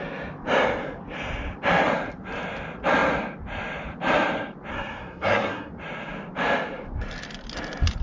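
A climber breathing hard and evenly through the mouth while leading a granite pitch, a loud breath and a softer one in turn, about one full in-and-out every second or so. A few light clicks of gear near the end.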